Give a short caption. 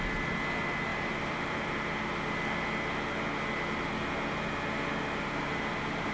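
Aircraft carrier machinery running: a loud, steady mechanical drone with several constant hum tones.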